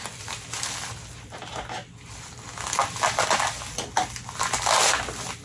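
Plastic bag crinkling as it is unrolled and opened by hand, in irregular rustles that grow louder from about halfway through.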